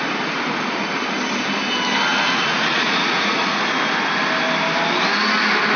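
Small electric motor and propeller of an indoor foam YAK-54 model airplane buzzing in flight, swelling with bursts of throttle about two seconds in and again near the end, where the pitch rises as it hangs on its propeller.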